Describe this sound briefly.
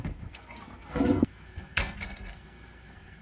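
Sweet potatoes being washed by hand in a plastic basin in a stainless-steel kitchen sink.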